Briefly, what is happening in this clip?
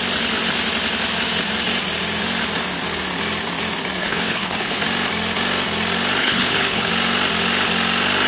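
Miniature flathead inline six-cylinder four-stroke gasoline engine running steadily with a small, buzzing engine note.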